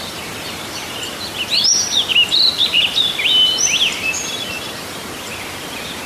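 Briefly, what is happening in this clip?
Birds chirping and whistling in scattered bursts of short, quick calls over a faint steady background hiss.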